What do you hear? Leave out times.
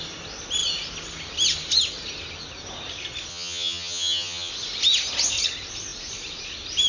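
Several brown-eared bulbuls giving alarm calls.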